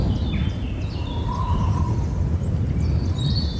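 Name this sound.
birds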